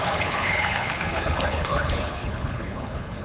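Indistinct voices talking over a low steady rumble.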